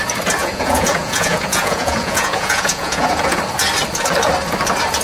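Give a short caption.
Solid ice tubes clattering and clinking as they tumble out of a tube ice machine's outlet chute into a plastic tub.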